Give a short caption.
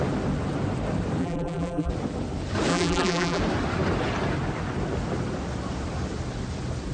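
A tornado's storm noise.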